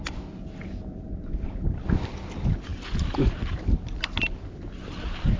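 Water slapping and lapping against a plastic kayak hull on choppy sea, with wind buffeting the microphone; the splashes get busier about two seconds in.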